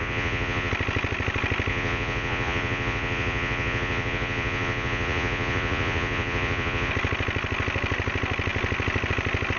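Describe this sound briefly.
Diesel engine of a shallow tube-well irrigation pump (shallow machine) running steadily, with water gushing from the pump's outlet pipe into a concrete tank.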